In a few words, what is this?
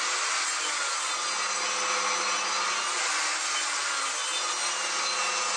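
table saw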